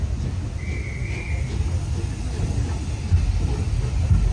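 Steam train on the line: a low rumble, with heavy thumps about a second apart coming in during the second half, and a brief high tone about a second in.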